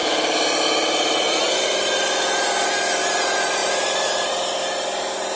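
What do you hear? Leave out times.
Radio-controlled logging truck's motor running steadily as it hauls its load through mud.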